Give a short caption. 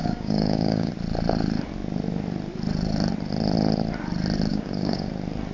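Four-month-old British Shorthair kitten purring steadily.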